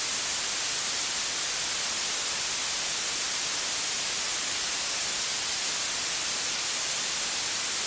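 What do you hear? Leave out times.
Steady white noise: an even, unbroken hiss, strongest in the high end, with no change in level.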